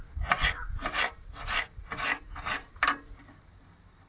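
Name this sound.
knife chopping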